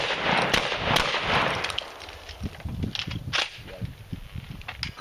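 Shotgun firing: three loud shots about half a second apart in the first second and a half, followed by several fainter sharp knocks and cracks.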